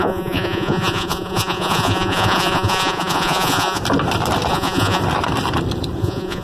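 Plastic zip-top bag crinkling and rustling as a hand rummages in it, with scattered light clicks and knocks.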